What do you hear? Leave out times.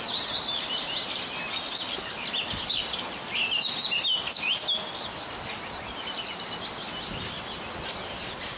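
Small songbirds singing in bouts of quick, jumbled high-pitched phrases over steady outdoor background noise, with a few short low thumps.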